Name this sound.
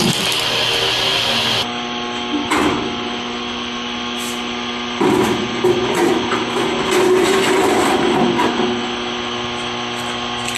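kitchen handling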